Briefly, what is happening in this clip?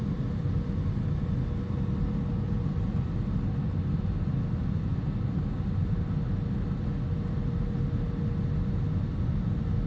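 Airliner cabin noise in flight: the steady low rush of the jet engines and airflow over the fuselage, with a faint steady hum above it.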